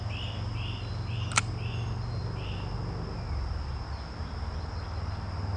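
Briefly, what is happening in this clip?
Steady high-pitched insect drone over a constant low rumble.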